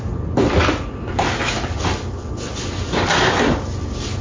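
Handling noises: packaging rustling and plastic miniatures knocking on a tabletop in several short bursts, the loudest a crinkle a little after three seconds in.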